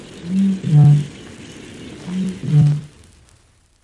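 Eurasian bittern booming: two deep calls about a second and a half apart, each a short note followed by a deeper, louder one. The sound fades away near the end.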